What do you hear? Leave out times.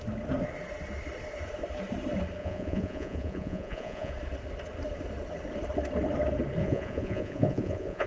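Muffled underwater sound in a pool, heard through the camera: a low rumble with irregular churning of water and bubbles from finned swimmers kicking, over a steady mid-pitched hum.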